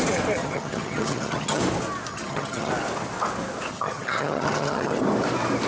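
Bowling alley background: a low murmur of voices over a dull rumble, with a few sharp knocks about two seconds in and again between four and five seconds.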